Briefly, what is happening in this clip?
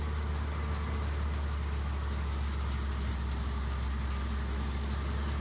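Farm tractor's diesel engine running steadily under load as it pulls a Krone Comprima round baler baling hay, with the baler's machinery running along with it as a constant low drone.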